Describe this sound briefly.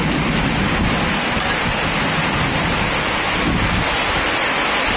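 Rain falling steadily: a constant, even hiss.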